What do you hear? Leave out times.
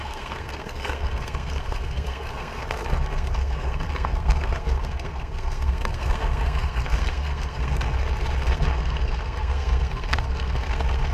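Steady rumble and rattle of a cyclocross bicycle being ridden over the course, with wind on the microphone.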